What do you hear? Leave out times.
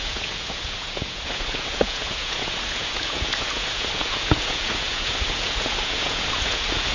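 Rain falling on a slow river's surface: a steady hiss with many scattered single drops plinking on the water.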